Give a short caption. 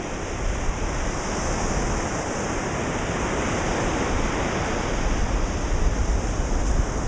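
Ocean surf.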